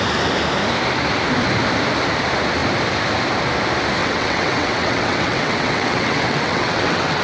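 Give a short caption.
Steady rush of water from a spa pool's cascade fountain pouring into the pool, with the pool's churning water.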